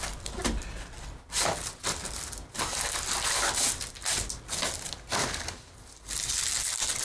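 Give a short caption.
Crinkling and tearing as the wrapping of a baseball trading-card box and pack is ripped open, in irregular crackling bursts.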